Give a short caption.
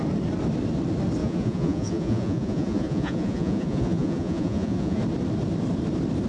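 Boeing 767-300ER engine and airflow roar heard inside the passenger cabin during the climb after takeoff, loud and steady.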